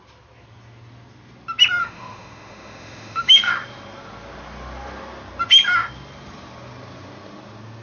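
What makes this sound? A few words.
cockatiel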